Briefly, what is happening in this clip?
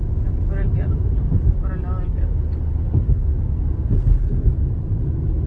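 Steady low road and engine noise inside a moving car's cabin, with a faint voice briefly in the background.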